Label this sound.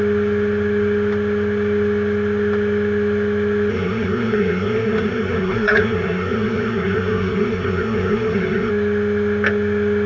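truck engine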